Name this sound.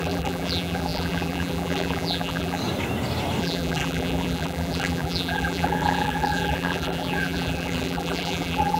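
rooster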